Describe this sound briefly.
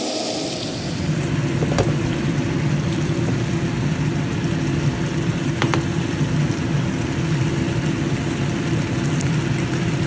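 Food frying and simmering in a nonstick pan: a steady sizzling hiss over a steady hum, with a few light clicks of a utensil against the pan.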